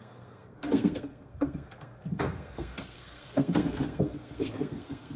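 Knocks and clatter of a plastic container and utensils in a kitchen sink, then the tap turned on about three seconds in, water running steadily into the sink with more knocks over it.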